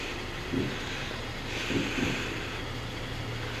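Heavy breathing through the nose close to the microphone, a couple of hissy breaths, over a steady low hum.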